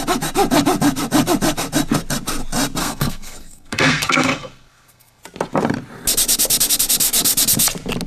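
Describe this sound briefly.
Flexible pull saw cutting a wooden dowel flush with a pine board in fast, short, even strokes.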